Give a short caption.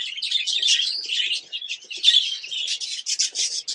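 Budgerigars chirping and chattering without a break, many quick high chirps overlapping one another.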